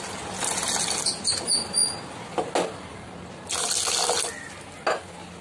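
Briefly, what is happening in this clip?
Thick coconut milk poured into a steel pan of cooked chana dal and stirred with a wooden spatula: two short spells of liquid sloshing, with several sharp knocks of the spatula against the pan.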